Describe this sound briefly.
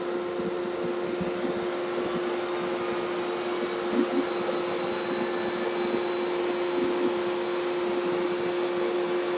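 Shop dust collector running with a steady hum, alongside the CamMaster Stinger I CNC router's gantry moving the router head across to its tool-measuring switch and back.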